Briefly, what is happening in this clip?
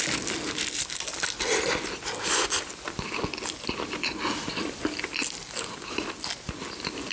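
Close-miked eating of a sandwich: quiet biting and chewing with irregular crunches and wet mouth clicks, a few crunches louder than the rest.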